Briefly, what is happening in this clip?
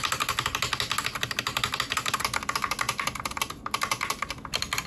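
Gamakay MK61 hot-swap mechanical keyboard with Gateron yellow optical switches.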